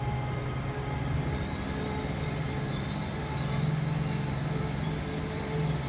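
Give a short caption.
Northern Class 170 Turbostar diesel multiple unit 170460 pulling away.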